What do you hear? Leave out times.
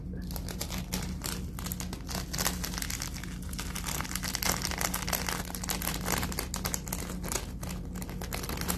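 Small plastic Samyang sauce sachet crinkling as it is squeezed and worked between the fingers to empty it: a dense, irregular run of crackles.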